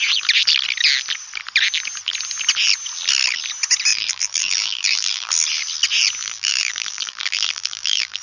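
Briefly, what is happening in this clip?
A swiftlet lure-call track: a dense flock of edible-nest swiftlets twittering with high, overlapping chirps.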